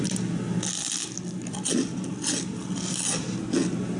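Crispy fried bread being bitten and chewed: a series of about six sharp crunches, the loudest about a second in and about three seconds in.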